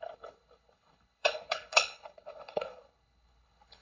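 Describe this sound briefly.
Surge arrestor housing cover being fitted and its screws fastened with a hand tool: short bursts of clicks, scrapes and light rattles.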